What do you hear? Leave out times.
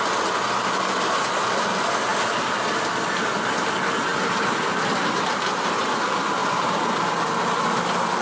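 Electric model railway train hauling coaches along the layout's track.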